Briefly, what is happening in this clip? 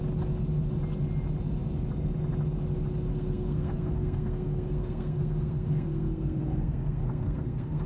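Steady cabin drone of an Airbus A320 after landing, from the engines and air systems.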